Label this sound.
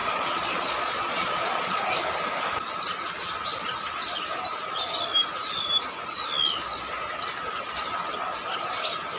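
songbird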